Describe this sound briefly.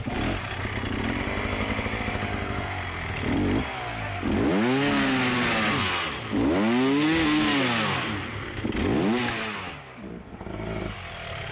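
Enduro dirt bike engine revving in repeated bursts. The pitch rises and falls with each twist of the throttle.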